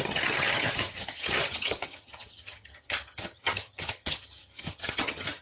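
Tarot cards being handled and laid out close to the microphone. A dense crinkly rustle lasts about a second and a half, then comes a run of short, sharp rustles and clicks.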